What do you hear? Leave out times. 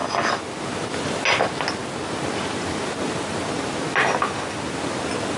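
White ceramic dishes set down on a kitchen countertop.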